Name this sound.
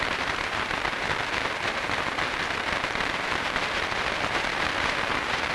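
applause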